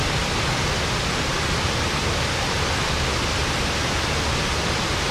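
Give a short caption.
Waterfall: a steady, unbroken rush of falling water with no separate splashes.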